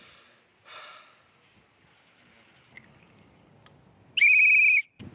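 Referee's whistle blown in one short, loud, slightly warbling blast about four seconds in.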